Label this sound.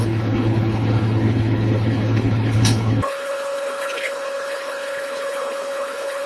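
machine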